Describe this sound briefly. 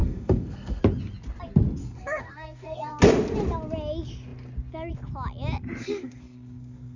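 Pony's hooves on a wooden horse-lorry ramp as she is led in: a run of heavy thuds during loading.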